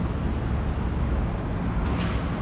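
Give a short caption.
Street traffic outdoors: a steady low rumble of passing vehicles.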